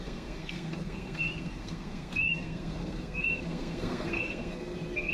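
A bird calling faintly: a short, rising, whistle-like note repeated about once a second, starting a little under one and a half seconds in.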